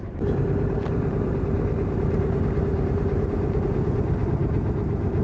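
Small sampan tour boat's engine running steadily with a low, even tone, getting louder about half a second in.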